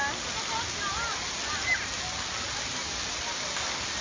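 Steady rush of running water from water-play features, with scattered voices and shouts of people over it.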